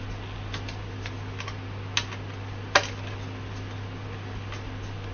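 Scattered small clicks and taps of a hex screwdriver against metal while tightening the power supply's mounting screws, the sharpest one about two and a half seconds in, over a steady low hum.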